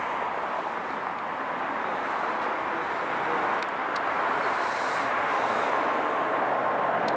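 Boeing 747-8's four GEnx-2B turbofan engines at take-off thrust as the jet lifts off and climbs out: a loud, steady jet roar. A steady high tone joins the roar about five and a half seconds in.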